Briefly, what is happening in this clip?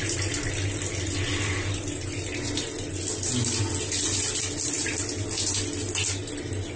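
Tap water running steadily into a bathtub drain while a plastic drain-cleaning brush is pushed and worked in the metal drain grate, giving irregular scratchy rasps.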